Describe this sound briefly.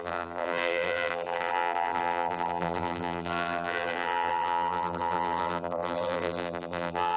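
Basketball game in a large, echoing sports hall: a basketball bouncing on the hardwood floor, over the voices of players and coaches calling out.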